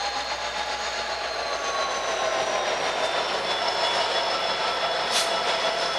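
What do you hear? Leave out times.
Norfolk Southern freight cars rolling past on the track: a steady run of wheels on rail.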